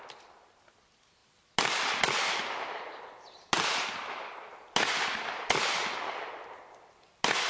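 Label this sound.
gunshot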